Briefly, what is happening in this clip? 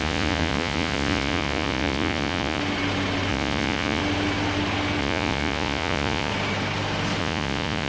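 Diesel engine of a Caterpillar long-reach excavator running at a steady speed.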